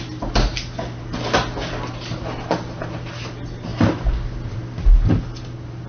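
Scattered soft clicks, rustles and knocks of trading-card packs and cards being handled on a table, with a low thump about five seconds in, over a steady low hum.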